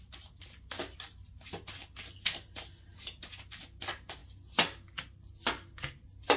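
Tarot cards being shuffled and handled: a run of quick, soft card flicks and riffles, with a few louder snaps spread through.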